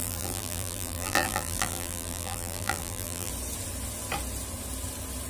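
Wooden spatula stirring spiced boiled potato cubes frying in oil in a non-stick pan, with a steady sizzle. A handful of short sharp knocks and scrapes come from the spatula against the pan, the loudest about a second in.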